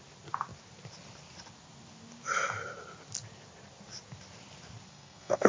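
A man breathing out hard twice, a few seconds apart, on the downward pull of kneeling cable crunches; the second breath is louder and lasts about a second. A few faint clicks come between them.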